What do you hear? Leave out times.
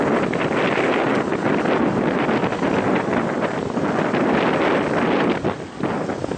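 Wind buffeting the camera's microphone in gusts, a loud rushing noise that drops away briefly a few times.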